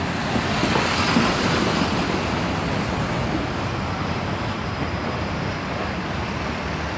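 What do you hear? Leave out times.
City buses driving past, diesel engines running with tyre noise on the road.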